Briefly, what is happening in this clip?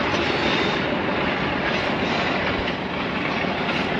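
Hitachi PHA-20 diesel-electric locomotive working hard under load as it accelerates an express train away, heard as a steady, even engine rumble from the distance.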